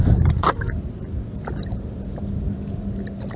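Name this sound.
mud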